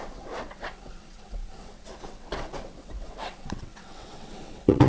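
Spare DJI Mavic Pro drone batteries and their packaging being handled: light rustles and small plastic clicks, with a louder thump about five seconds in.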